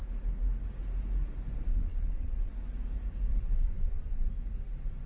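Steady low rumble of a car on the move: road and engine noise, with no distinct events.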